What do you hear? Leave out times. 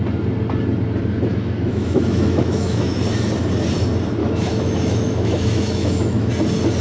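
Pakistan Railways passenger train running, heard from an open coach door: a steady rumble of wheels on rail.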